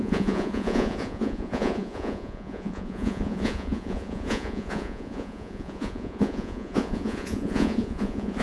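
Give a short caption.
Freight train cars rolling by on steel rails: a steady low rumble with an irregular clickety-clack of wheels over the rail joints.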